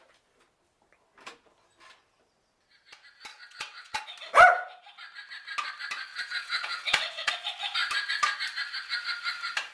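A dog barking and yapping, starting about two and a half seconds in, with one loud bark just under four and a half seconds in, and cutting off abruptly near the end.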